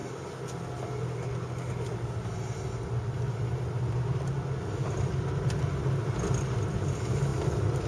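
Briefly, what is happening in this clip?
A car's engine and tyre noise, heard from inside the cabin while driving.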